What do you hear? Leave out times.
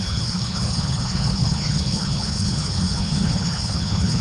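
Steady chorus of insects, an even high buzz that does not change, over a low steady rumble.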